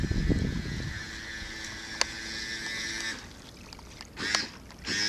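Nikko Stinger 2 RC speedboat's electric motor whining steadily, cutting off a little over three seconds in as the boat coasts in; then two short honking calls near the end.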